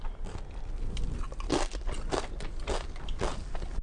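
Someone biting and chewing a crunchy tortilla chip dipped in salsa or queso: a series of irregular, close-up crunches.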